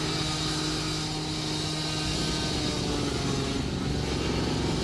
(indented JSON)
{
  "title": "Honey Hive, Bentonville, Arkansas, USA - Honey Hive",
  "date": "2022-04-23 11:31:00",
  "description": "Construction as heard outside the Honey Hive.",
  "latitude": "36.38",
  "longitude": "-94.21",
  "altitude": "393",
  "timezone": "America/Chicago"
}